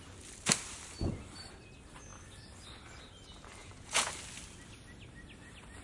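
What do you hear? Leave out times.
Spade digging up sod: a few sharp, short strikes and scrapes of the blade into turf and soil, about four in all, one of them a dull thud. Birds chirp faintly in the background.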